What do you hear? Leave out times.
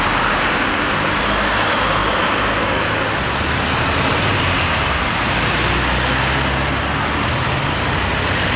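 Steady road traffic noise from cars and a slow-moving trolleybus.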